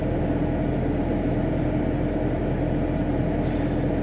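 Steady in-cabin hum of a car sitting with its engine idling and the ventilation fan blowing: an even hiss with one low, steady tone and a deeper hum beneath it.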